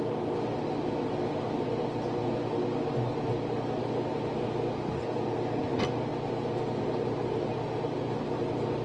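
Steady mechanical hum of a running motor or fan, with one short click about five and a half seconds in.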